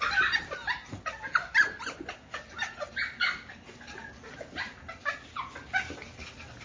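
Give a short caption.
F1 cockapoo puppies (cocker spaniel × miniature poodle) making small, high play noises in short bursts as they play together, with claws clicking on a hardwood floor.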